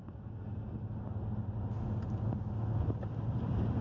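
A van driving at highway speed, heard from inside the cab: steady low road and engine rumble that rises gradually in level.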